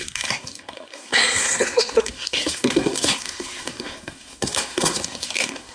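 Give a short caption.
Pomeranian moving about on a hardwood floor close to the microphone.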